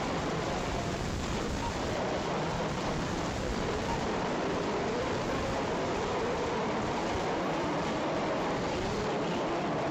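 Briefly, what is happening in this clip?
4WD radio-controlled off-road racing cars running on a dirt track: a steady din of several motors whining together, their pitch wavering up and down as the cars accelerate and brake.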